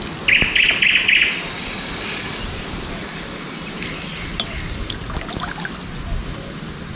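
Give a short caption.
Songbirds singing from the riverbank vegetation.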